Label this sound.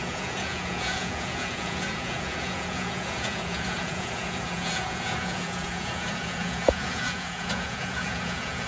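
bandsaw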